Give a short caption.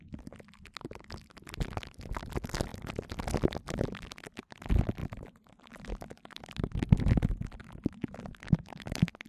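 Glue stick dabbed and rubbed on a plastic-wrapped microphone grille, right on the mic: irregular sticky crackles and pops over a low rubbing rumble, with a couple of brief pauses.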